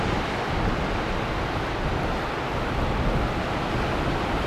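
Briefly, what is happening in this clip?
Ocean waves and surf washing through an inlet, with wind buffeting the microphone.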